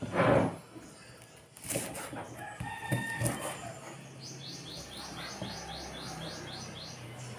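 Knife chopping through crispy deep-fried pork leg on a wooden chopping board: crunching of the crackling skin and knocks of the blade on the board, several separate chops, the loudest a little after the start and near the end.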